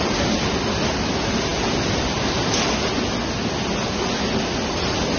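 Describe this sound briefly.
Steady industrial noise of a running Crabtree F1 sheet coating line and its tunnel oven.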